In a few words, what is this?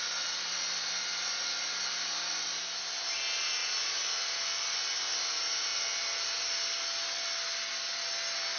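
RC helicopter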